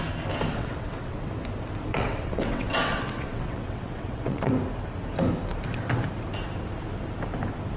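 Scattered clicks and knocks of small plastic and metal parts being handled as a limit switch and its wire connectors are fitted on the aluminium rail of a pneumatic trainer panel, with a few brief rustles between them.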